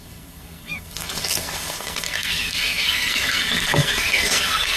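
Waterfowl honking amid other birds calling, the calls building up after about two seconds.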